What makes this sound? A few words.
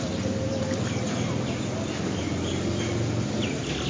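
duck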